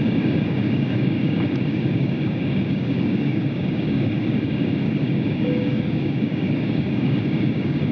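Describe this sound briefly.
Steady cabin noise of an Airbus A320 in flight: a constant rush of air and engine noise, heaviest in the low range.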